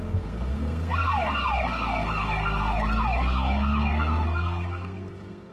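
Hyundai Starex ambulance's siren sounding a fast yelp, about three sweeps a second, starting about half a second in over the van's low engine rumble and fading near the end as the ambulance pulls away.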